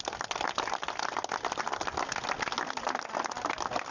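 An outdoor crowd applauding: many people clapping at once in a dense, steady patter.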